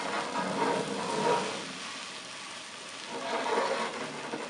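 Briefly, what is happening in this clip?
Beaten egg sizzling in a nonstick frying pan while wooden chopsticks stir and swirl it.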